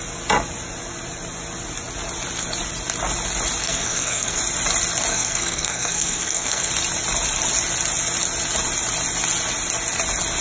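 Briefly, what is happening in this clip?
Sliced onions and ginger-garlic paste sizzling in hot oil in a nonstick frying pan while being stirred with a silicone spatula.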